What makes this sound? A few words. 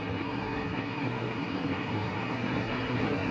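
freight train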